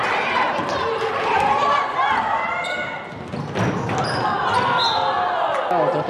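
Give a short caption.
A basketball game in an echoing sports hall: the ball bouncing on the wooden court while players, coaches and spectators shout.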